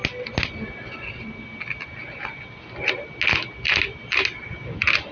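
Plastic Klixx (Wacky Tracks) snake fidget being twisted by hand, its links snapping into place with sharp clicks: two near the start, then a quicker, louder run of about five in the second half.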